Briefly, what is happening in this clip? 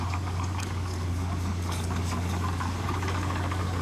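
Komatsu D51PX bulldozer's diesel engine running steadily under load, with a few sharp metallic clanks.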